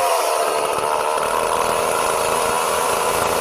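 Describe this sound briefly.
Chainsaw running steadily at high revs and cutting a board.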